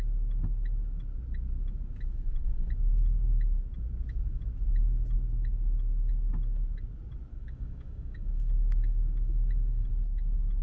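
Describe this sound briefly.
Car driving on city streets: a steady low rumble of engine and tyres, with a faint regular ticking over it.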